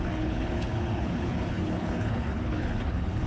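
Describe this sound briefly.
Heavy diesel machinery running steadily while a dump truck is being loaded.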